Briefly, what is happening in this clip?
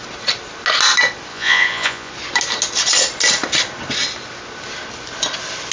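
Metal canning lids and screw bands going onto glass mason jars: clinks as the lids are set on the rims and scraping as the bands are twisted down tight, in irregular clusters with short pauses between.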